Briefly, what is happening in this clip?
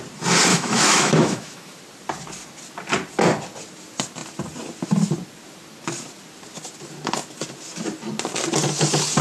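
Hands working on a motorcycle carburetor bank on a workbench: a series of sharp clicks and knocks of metal tools and carburetor parts being picked up, set down and worked.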